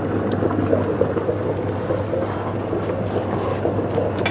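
Pot of turnip greens at a steady rolling boil, bubbling, with a few short sharp clicks near the end.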